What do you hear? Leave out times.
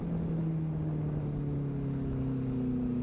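Sport motorcycle engine heard from the rider's seat, pulling away from low revs and climbing in pitch through several gear changes, each rise dropping back at the shift.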